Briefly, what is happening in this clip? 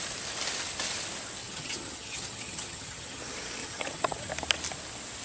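Forest ambience with a steady high-pitched insect drone throughout.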